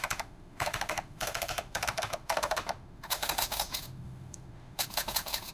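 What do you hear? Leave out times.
Typing on a vintage beige full-size mechanical keyboard with clicky switches: fast runs of sharp key clicks broken by short pauses.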